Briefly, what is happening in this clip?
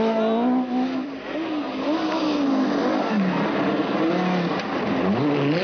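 Group B rally car engines at full throttle on a gravel stage, the pitch climbing through each gear and dropping at the shifts.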